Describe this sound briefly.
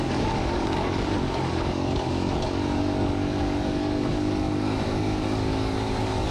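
Dirt bike engine running while riding, its pitch rising and falling a little with the throttle, over a heavy low rumble.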